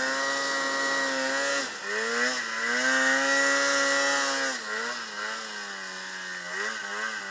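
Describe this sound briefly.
Polaris Pro-RMK snowmobile's two-stroke engine running hard in deep snow, its pitch dropping and climbing again and again as the throttle is worked.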